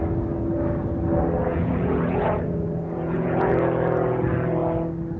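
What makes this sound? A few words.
propeller airplane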